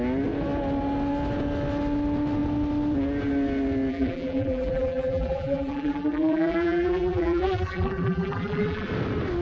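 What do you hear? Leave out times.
Kawasaki Ninja ZX-10R's inline-four engine running under way, heard from the rider's seat.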